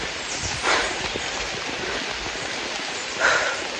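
Steady soft hiss of light drizzle in a rainforest, with two brief rushes of noise, one about a second in and one near the end.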